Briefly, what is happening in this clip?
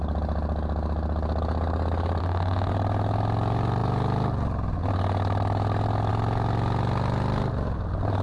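Harley-Davidson Street Bob's V-twin engine running under way, its pitch slowly rising as the bike pulls.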